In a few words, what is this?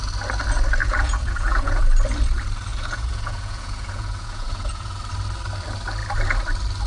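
boat hull water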